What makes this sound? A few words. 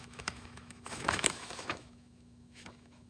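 zipper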